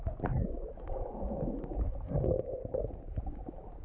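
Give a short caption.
Underwater camera audio while snorkelling: muffled rumbling and gurgling of water moving around the camera.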